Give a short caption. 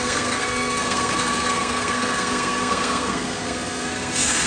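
Fully automatic horizontal hydraulic baler running: the steady hum and whine of its hydraulic power unit.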